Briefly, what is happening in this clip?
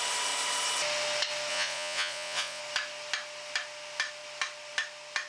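A handheld electric power tool working a wooden hammer handle.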